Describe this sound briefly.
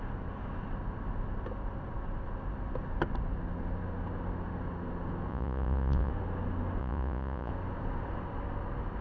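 A car driving, heard from inside the cabin: steady low rumble of engine and tyres on the road, with a few brief low thumps along the way.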